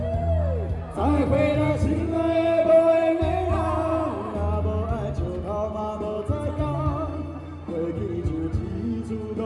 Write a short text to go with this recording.
Traffic Sound, Mid-Autumn Festival barbecue event, Zoom H2n MS +XY